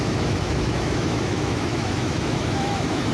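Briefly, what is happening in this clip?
Muddy floodwater rushing steadily across open ground: a constant, even rushing noise with no breaks.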